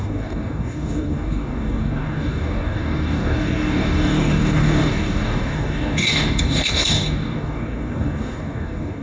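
A quick cluster of four or five sharp metallic clicks from pedicure tools being handled, a little past the middle, the last one the loudest. Under it a steady low hum, which swells and fades just before the clicks.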